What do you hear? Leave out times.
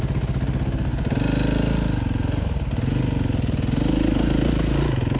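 Dirt bike engine running under the rider, revving up and down again and again as the bike works up a rocky, loose climb.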